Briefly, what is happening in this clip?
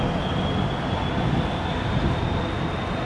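Jet airliner engines running, a broad rumble with a thin whine that rises slowly in pitch.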